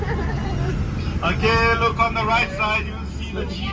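Steady low engine and road rumble heard inside a moving minibus cabin. Passengers' voices sound over it, with one high-pitched voice calling out from about one and a half seconds in to about three seconds.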